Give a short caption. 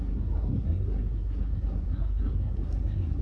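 Steady low rumble of the ferry's diesel engines heard from the deck while under way.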